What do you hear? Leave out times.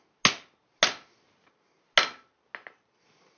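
A hand hammer striking a hot 3/8-inch steel strap on the anvil face, bending it into a U shape: about a dozen irregularly spaced blows, some with a short metallic ring.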